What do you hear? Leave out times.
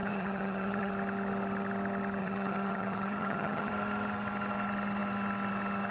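Homemade light helicopter running, its engine and rotor giving a loud, steady drone with a strong low hum that holds an even pitch throughout.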